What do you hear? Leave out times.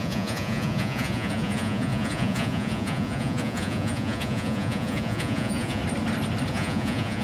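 Hitachi Zaxis 210F amphibious excavator travelling on its steel pontoon tracks: the diesel engine runs steadily under a constant clatter from the track cleats.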